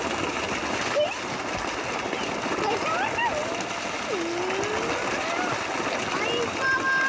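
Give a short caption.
Water gushing hard from an irrigation pipe outlet into a flooded rice paddy: a steady loud rush of water, with a child's voice calling out over it now and then.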